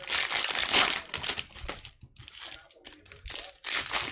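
Cellophane wrapper of a basketball card pack being torn open and crinkled by hand: loud crackling in the first second or so, quieter handling in the middle, then another burst of crinkling near the end.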